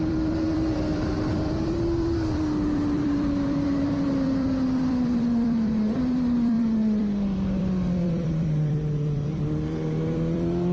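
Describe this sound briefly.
2017 BMW S1000RR inline-four engine with an Akrapovic exhaust, heard onboard through a series of corners.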